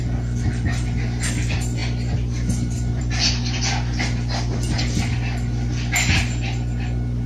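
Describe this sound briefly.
Two small dogs, a Shih Tzu and a Havanese, play-fighting on a bed.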